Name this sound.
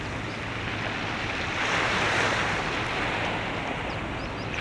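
waves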